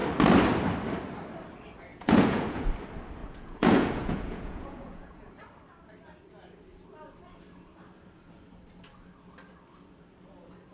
Fireworks sound, On the streets of a small village
Zoom H6 MS
Changhua County, Taiwan